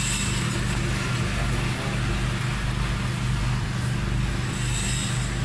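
A motor running steadily: a low, even hum with no change in pitch.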